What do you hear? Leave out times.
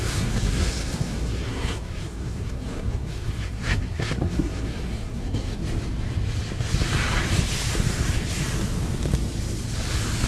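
Soft ASMR back-scratching sounds.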